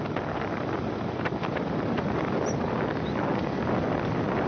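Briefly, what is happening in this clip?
Wind rushing over the microphone of a moving motorcycle, mixed with the ride's road and engine noise.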